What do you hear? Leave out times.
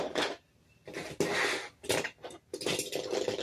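Two Lego spinning tops launched into a battle arena, with bursts of plastic clattering and rattling.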